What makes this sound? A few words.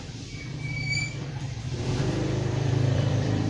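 motor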